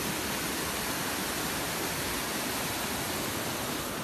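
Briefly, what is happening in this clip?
Waterfall rushing steadily, an even hiss of falling water with no breaks.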